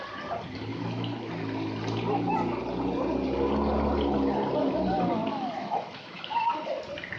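Swimming-pool ambience: running and splashing water with scattered distant voices of people and children. A steady low hum swells in the middle and fades out about five and a half seconds in.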